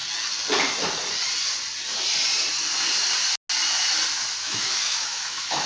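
Small electric toy train running around its track: a steady hissing whir of the motor and wheels. The sound cuts out for an instant a little past halfway.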